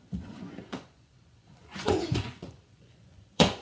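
Mini hockey stick knocking against a small ball and the hardwood floor: a few light knocks, a short scuffle about two seconds in, then one loud sharp crack near the end.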